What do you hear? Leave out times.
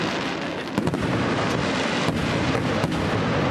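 Professional fireworks display: aerial shells bursting in quick succession, a dense, unbroken barrage of bangs and crackle.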